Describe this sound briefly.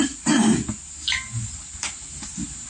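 Small noises of a seated group in a small room.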